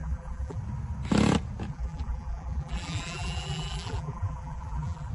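Cordless drill driving a screw into wood, its motor whining and rising in pitch for about a second and a half, near the middle. Before that, about a second in, comes one brief, louder knock.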